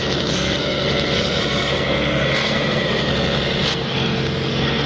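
Large four-wheel-drive cargo truck's engine running steadily at idle, heard up close.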